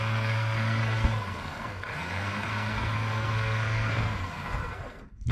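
Electric winch running under remote control, reeling in its line to take up the slack. It runs with a steady hum, stops briefly about a second in, runs again, and stops about four seconds in as the line comes tight.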